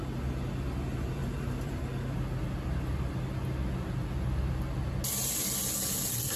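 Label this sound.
water tap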